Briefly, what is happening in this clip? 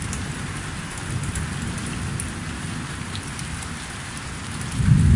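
Thunderstorm: steady rain hiss.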